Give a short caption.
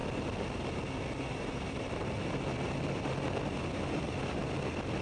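Suzuki GSX-R 1000 K4 inline-four sport bike running at road speed, heard from on board under heavy wind rush at the microphone.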